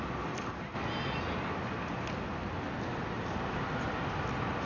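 Steady city street noise, mostly road traffic, with a few faint short clicks.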